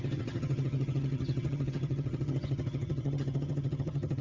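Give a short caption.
KTM RC 200's single-cylinder four-stroke engine running loud and steady through a free-flow open exhaust pipe with no muffler.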